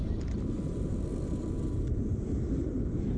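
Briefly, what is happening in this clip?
Steady rumbling wind noise on the camera microphone of a bicycle rider moving through city traffic.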